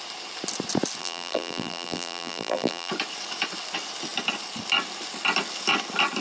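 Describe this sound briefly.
Bitter melon and egg sizzling in a nonstick skillet as a silicone spatula stirs them, with frequent light taps and scrapes of the spatula against the pan.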